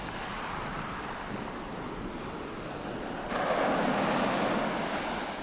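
Choppy sea water washing and lapping, with wind buffeting the microphone; it gets suddenly louder about three and a half seconds in.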